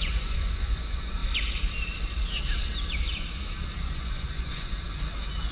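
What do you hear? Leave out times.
Forest insects buzzing as one steady high-pitched drone.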